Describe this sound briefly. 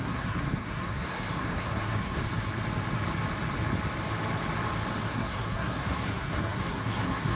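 Bizon Z056 combine harvester cutting wheat: its diesel engine and threshing machinery running steadily at working speed, a constant even drone.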